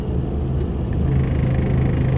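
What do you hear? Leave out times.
Low, steady rumble of an approaching Norfolk Southern SD70M diesel-electric locomotive, heard from inside a car.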